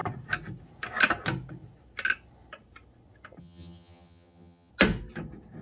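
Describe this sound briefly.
Metal hand tools knocking, clunking and scraping against the snowmobile engine while a seized carburetor mounting nut is worked loose.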